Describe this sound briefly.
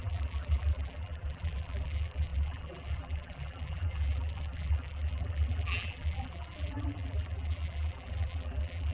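Helicopter running on the pad with its main rotor turning: a steady low pulsing rotor and engine sound.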